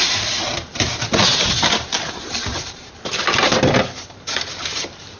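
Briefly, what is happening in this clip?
Cardboard packing inserts scraping and rustling as they are pulled out of a large shipping carton, in several bursts.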